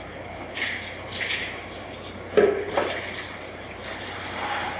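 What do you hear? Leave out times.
Plastic buckets being handled on a concrete floor while grout mixing is set up: rustling scrapes.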